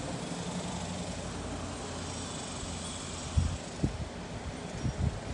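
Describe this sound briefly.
Outdoor background with a steady low rumble and a few faint, brief high peeps.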